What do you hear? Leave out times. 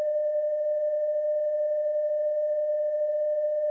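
Steady line-up tone from a broadcast videotape's program slate: a single held mid-pitched tone, broken by a brief dropout just after it begins.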